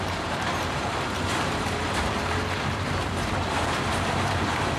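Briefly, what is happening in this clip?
Diesel hydraulic excavators working, with an even mechanical din and scattered sharp clatters of rock dropping from the buckets into dump truck beds.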